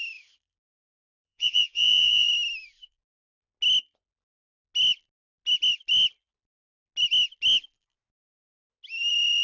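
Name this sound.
whistle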